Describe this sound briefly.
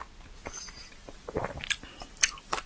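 Close-miked chewing and biting of raw salmon sashimi: wet mouth sounds broken by many short sharp clicks, a few louder than the rest.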